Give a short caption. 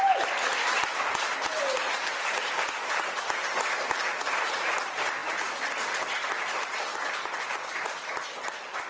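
Audience applauding after a closing speech.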